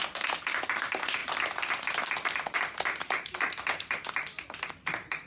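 Audience applauding: many hands clapping in a dense, irregular patter that thins out near the end.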